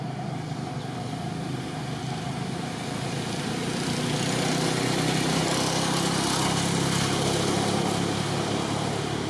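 A motor vehicle passing at a distance: its engine and road noise grow louder, peak about two-thirds of the way through, then fade.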